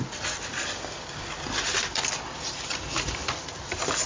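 Paper leaflets and cardboard packaging rustling and scraping as hands shuffle them about, with many small sharp clicks and taps.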